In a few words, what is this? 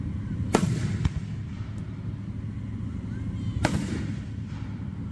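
fireworks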